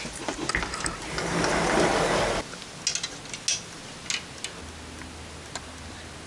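A mirrored sliding closet door rolls open along its track, building for a couple of seconds and stopping suddenly. Then metal hanger hooks click and scrape along the closet rod as clothes are pushed aside: a quick run of sharp clicks, followed by a few faint ones.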